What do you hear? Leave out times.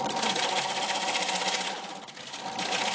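Turning gouge cutting the face of a large basswood platter spinning on a wood lathe at about 475 RPM: a loud, rapid chattering cut over steady tones.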